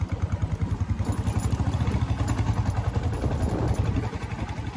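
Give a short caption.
Motorcycle engine running at riding speed, close by, with a fast, even pulsing beat.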